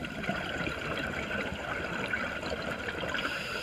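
Scuba diver's exhaled bubbles gurgling and crackling out of the regulator underwater, one exhale lasting nearly four seconds.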